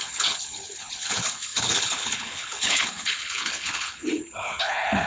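Rattling and scraping of a wire birdcage being handled, with a white-rumped shama fluttering its wings inside. A short squeaky call comes about four and a half seconds in.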